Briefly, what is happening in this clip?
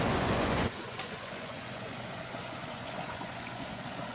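Rocky mountain stream rushing white over boulders: a steady, loud rush of water.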